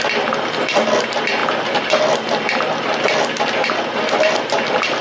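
Rhodes metal shaper running, its ram stroking back and forth as the cutting tool planes the side of a cast steam chest: a steady rhythmic mechanical clatter with short squeaks that repeat about twice a second.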